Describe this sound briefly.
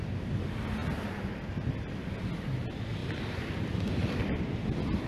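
Wind rushing over the camera microphone on a moving e-bike, a loud noise that swells and fades.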